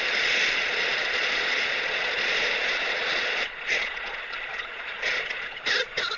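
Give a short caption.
Electroacoustic water soundscape.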